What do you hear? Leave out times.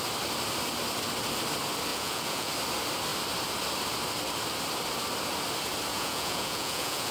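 Loud, steady rush of water from a surf-simulator sheet wave: pumped water shooting in a thin, fast sheet up a sloped ride surface, unchanging throughout.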